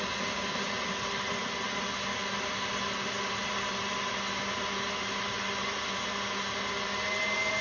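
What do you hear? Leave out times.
KitchenAid Artisan stand mixer running at high speed.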